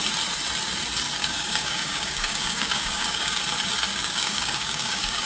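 Steaks searing in oil in a Le Creuset enamelled cast-iron skillet: a steady sizzle with fine crackling.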